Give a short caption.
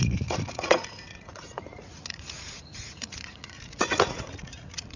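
Aerosol spray paint cans hissing in irregular short bursts, broken up by many sharp clicks and knocks.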